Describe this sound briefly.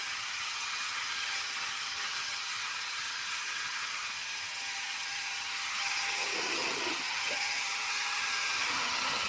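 Corded electric angle grinder cutting through mango branches. The motor's whine drops in pitch each time it bites into the wood and climbs back as it frees, many times over, with a rasping cutting noise.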